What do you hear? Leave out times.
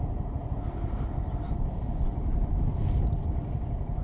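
A 2017 Honda Grom's 125 cc single-cylinder engine running as the bike is ridden.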